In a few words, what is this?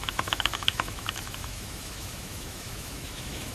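keyboard typing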